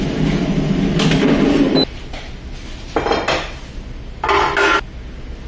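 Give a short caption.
Ultenic K10 air fryer's touch panel beeps as it is set to preheat.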